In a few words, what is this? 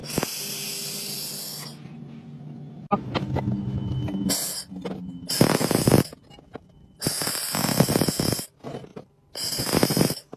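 laser welder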